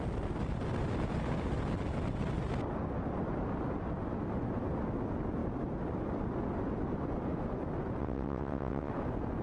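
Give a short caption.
Zlin Savage ultralight in flight: steady engine and wind noise.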